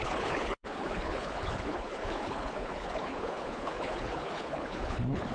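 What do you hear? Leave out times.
Steady rush of shallow creek water running over a riffle.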